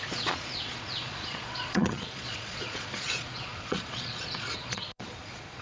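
Meat cleaver chopping through stingray on a wooden stump chopping block: four sharp chops at uneven intervals, the loudest about two seconds in. Birds chirp in the background.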